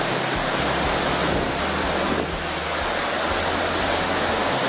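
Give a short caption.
Steady rushing of river water, with wind buffeting the microphone in low uneven rumbles.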